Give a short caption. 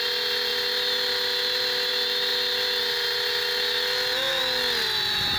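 Steady whine of a camera drone's electric motors and propellers.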